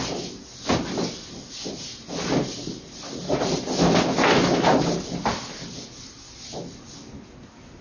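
Handheld whiteboard eraser rubbing across a whiteboard in a run of quick back-and-forth strokes, loudest about halfway through and fading near the end.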